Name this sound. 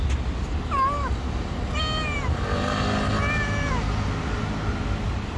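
cat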